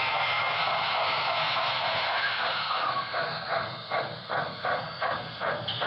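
Sound system of an HO-scale PRR L1s 2-8-2 steam locomotive model (Broadway Limited Paragon3 Rolling Thunder) playing steam hiss and exhaust chuffs as the engine runs. The chuffs come about two to three a second and grow quieter, and a high tone slides down and stops about three seconds in.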